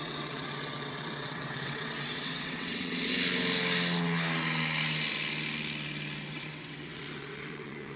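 Low, steady droning soundscape from a stage show's sound system, swelling about three seconds in with a rushing whoosh and a falling tone, then settling back to the drone.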